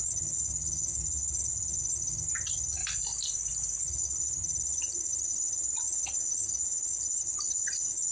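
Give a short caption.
A steady, high-pitched chorus of insects droning without a break.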